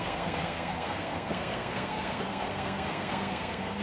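A steady rumbling background noise, with a few faint clicks.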